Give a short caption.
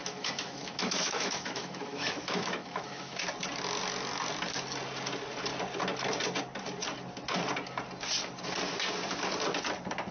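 Sheets of printer paper rustling and crinkling in irregular bursts as a cat paws and pushes at them on an inkjet printer, mixed with sharp clicks and taps.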